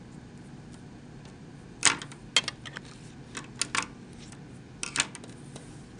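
Scattered sharp clicks and taps over quiet room tone: scissors and a sheet of paper being handled while loose threads are trimmed. The loudest two come a little over one and a half seconds in, half a second apart.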